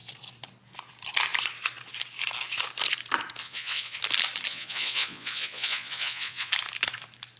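Black foil pouch from a Loungefly Disney mystery pin box being crinkled and torn open by hand, dense rapid crackling that picks up about a second in.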